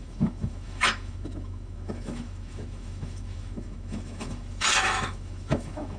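Hands handling a glossy cardboard box: a few light taps, a brief brush about half a second in, and a louder scrape of about half a second near four and a half seconds in as the box is turned and lifted.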